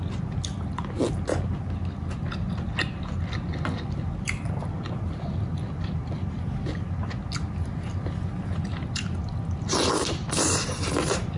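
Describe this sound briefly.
Close-miked chewing and mouth sounds of someone eating mapo tofu from a wooden spoon, with scattered soft clicks and smacks.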